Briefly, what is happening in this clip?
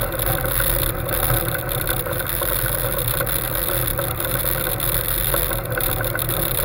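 Westfield kit sports car's engine running steadily at low speed, a low hum with road and wind noise and no sharp revs.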